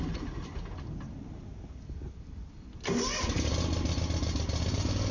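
Hustler Fastrak SD zero-turn mower's Kawasaki V-twin engine being cranked with the key and catching about three seconds in, then running steadily. This is a cold start on fresh oil after an oil change and tune-up.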